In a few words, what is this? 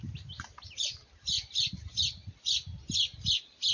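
bird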